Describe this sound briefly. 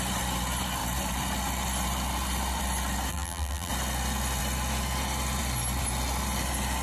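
Heavy earthmoving machine's diesel engine running steadily at a low, even pitch.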